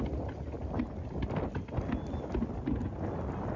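Fireworks display heard across water: a string of sharp bangs from launches and bursting aerial shells, starting about a second in, over a steady low rumble.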